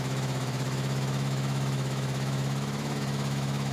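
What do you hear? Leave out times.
Suzuki GS1000 air-cooled inline-four motorcycle engine running on freshly rebuilt carburetors that are still being tuned.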